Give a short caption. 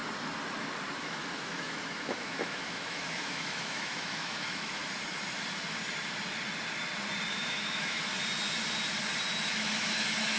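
Airbus Helicopters H145 D3's twin Safran Arriel 2E turboshaft engines starting up: a steady turbine rush with a high whine that slowly rises in pitch and grows louder.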